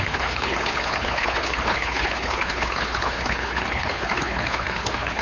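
Audience applauding steadily as a school band's final piece ends, with the band's last held note dying away in the first moment.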